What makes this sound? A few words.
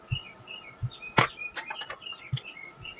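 iron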